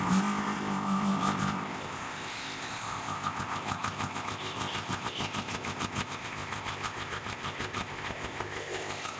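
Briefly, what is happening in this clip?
JCB backhoe loader's diesel engine running steadily under working load, its pitch rising and falling as the loader is worked, with a few short steady tones mixed in.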